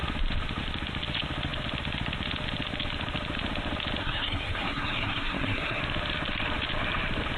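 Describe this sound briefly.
Dirt bike engine running as the bike rides over a rough trail, with steady rattling and clatter from the bike over the bumps.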